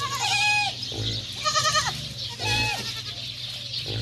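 Goats bleating: about four calls in quick succession, one of them with a rapid wavering pulse.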